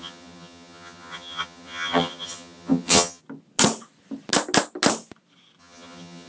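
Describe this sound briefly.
Pneumatic nail gun firing nails through a plywood board into a wooden jig.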